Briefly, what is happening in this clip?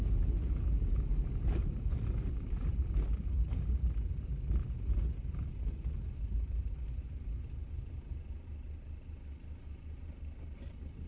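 Car driving: a steady low rumble of engine and road noise.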